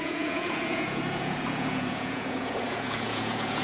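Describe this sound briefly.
A Pegasus 50's Oceanvolt electric drive motor run up to full power.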